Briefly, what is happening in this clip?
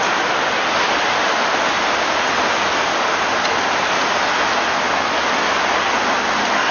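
Steady, even hiss of wind in a snowfall.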